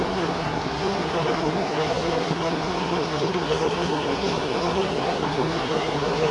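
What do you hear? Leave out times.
Automatic four-side sewing machine (overlock and lockstitch) running.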